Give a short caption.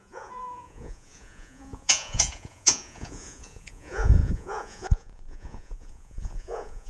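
A muzzled farm dog barking several times.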